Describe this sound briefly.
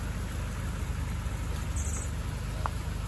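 Nissan Navara pickup's diesel engine running steadily at low revs, its low note swelling slightly a few times as it crawls over rocks.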